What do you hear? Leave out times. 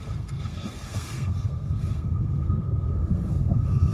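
Inside a car's cabin, the car drives slowly over a bumpy, unpaved sandy track: a low engine-and-tyre rumble with knocks and rattles as the body jolts.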